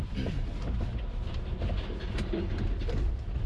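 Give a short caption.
Car driving through city streets in the rain.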